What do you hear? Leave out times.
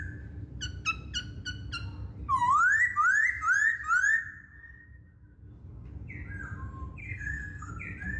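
Black-throated laughingthrush singing loudly: varied phrases of rapid repeated whistled notes and upward slurs, several in a row, broken by short pauses.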